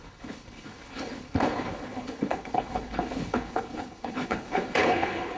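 A Honda Gold Wing motorcycle seat being worked down into place. It knocks and rubs against the bike's bodywork, with light clicks throughout and two louder knocks, one about one and a half seconds in and one about four and a half seconds in.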